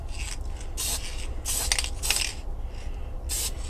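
Aerosol spray can of Testers lacquer paint hissing in about five or six short bursts: a light first mist coat, meant as something for the later coats to bite to.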